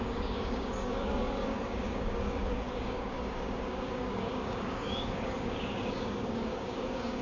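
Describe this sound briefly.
Honeybees humming from an open hive: the steady drone of many bees on uncovered frames.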